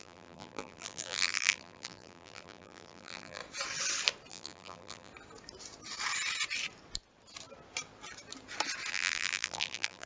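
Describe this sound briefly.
Shoelace being drawn through the punched holes of a card lacing board.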